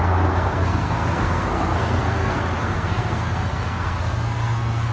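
Ram 5500 tow truck's engine idling, a steady low hum.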